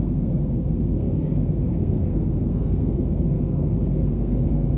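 Steady cabin noise inside an Airbus A320neo in flight: the low, even rumble of its CFM LEAP-1A turbofans at climb power mixed with airflow over the fuselage.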